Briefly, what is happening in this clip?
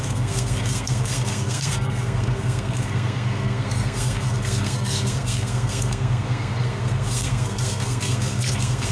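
Chef's knife slicing through a roast leg of lamb and scraping and tapping on a wooden chopping board in short, scattered strokes.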